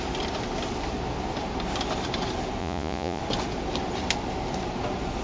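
Steady low rumble with a few light clicks and taps as a hand moves the curtains and brushes the wooden window trim.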